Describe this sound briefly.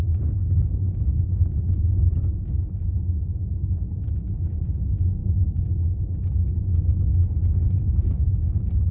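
Low, steady rumble of a taxi driving down a rough, narrow mountain road, heard from inside the cabin: tyres and suspension jolting over the uneven surface.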